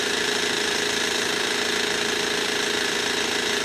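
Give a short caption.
KLD-4013 railroad-crossing warning bell ringing steadily while the crossing is closed, with a few short clicks scattered through.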